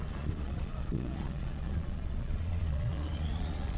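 Pickup truck carrying a camper, driving slowly on a dirt road, heard from inside the cab: a steady low engine and tyre rumble with scattered short knocks and rattles.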